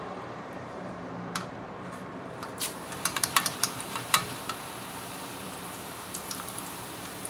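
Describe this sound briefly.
Hot oil sizzling steadily under a mesh strainer of flattened rice (chiura) being deep-fried, over a low hum.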